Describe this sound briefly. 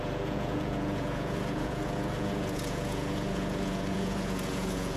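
Small petrol lawn-mower engine of a radio-controlled mower running steadily at constant speed.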